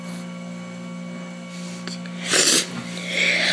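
A sudden loud breathy burst from a person about two and a half seconds in, then a longer, softer breathy sound that stops sharply near the end, over a faint steady hum.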